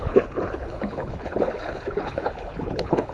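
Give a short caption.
Wind buffeting the microphone over water sloshing against a boat, with irregular splashes and knocks as a hooked fish thrashes at the surface beside the hull and is lifted out.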